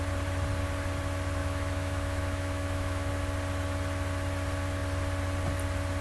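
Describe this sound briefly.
Room tone of a recording setup: a steady electrical mains hum over faint microphone hiss.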